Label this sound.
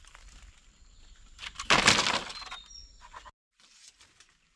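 bamboo poles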